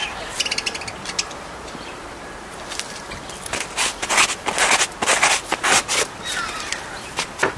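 Close rustling and scraping as a goat presses against and climbs onto a person's winter jacket and scarf, with crackly scuffs from about four seconds in and one sharp click near the end.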